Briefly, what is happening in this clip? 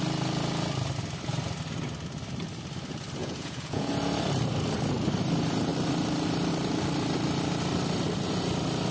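Small motorcycle engine running under way, its note rising and falling with the throttle.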